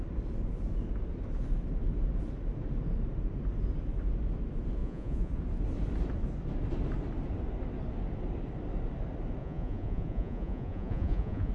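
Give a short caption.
New York City subway car interior on the Q train, running between stations: a steady low rumble from the wheels on the track, with a few faint clicks and rattles.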